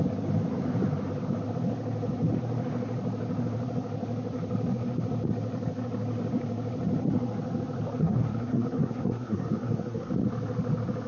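Boat motor running steadily with a low hum, with scattered short knocks over it.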